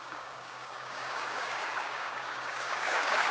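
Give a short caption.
Small sea waves breaking and washing onto the shore in foamy surf.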